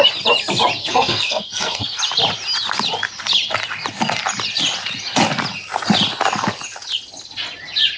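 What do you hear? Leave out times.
A hen clucking in a fast, steady run, while ducklings and chicks peep in high chirps.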